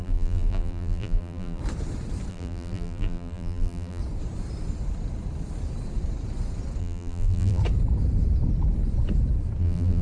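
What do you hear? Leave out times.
Wheels rolling over an uneven earth towpath.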